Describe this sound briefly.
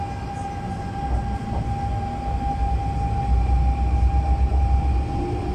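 MTR K-Train electric multiple unit pulling away.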